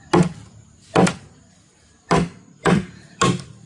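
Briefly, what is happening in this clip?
Steady chopping.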